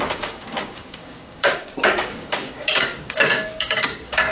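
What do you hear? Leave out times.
Wrenches working the nuts on a gasketed steel pipe flange: irregular metallic ratchet clicks and tool clinks as the flange bolts are tightened around in turn.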